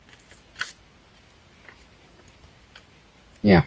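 Pages of a paperback coloring book turned by hand: faint, brief paper rustles about half a second and a second in, then quiet.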